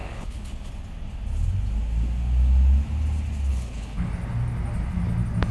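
A low rumble that swells about two and a half seconds in and then eases, with a single sharp click near the end.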